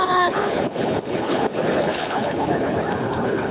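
Dense crowd talking and calling out, with fireworks popping overhead in repeated sharp cracks. In the first half-second a loud high toot glides down in pitch and ends.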